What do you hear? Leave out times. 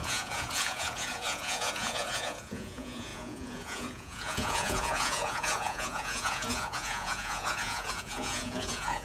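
Metal wire whisk stirring and scraping fast around a cast-iron skillet, beating a butter-and-flour roux that turns into a thick creamy sauce.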